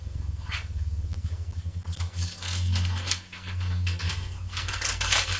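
Thin Bible pages being leafed through: several short papery rustles and crackles. A low hum sits underneath and swells in the middle.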